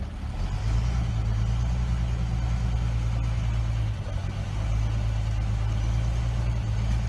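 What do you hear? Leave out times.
Diesel engines of a John Deere self-propelled forage harvester and a silage truck running steadily while chopping and loading corn silage.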